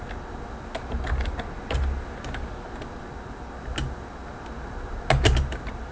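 Typing on a computer keyboard: separate keystrokes with pauses between them, and a quicker run of keys near the end.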